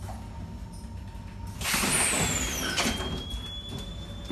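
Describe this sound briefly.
Stadtbahn car's passenger door opening at a stop.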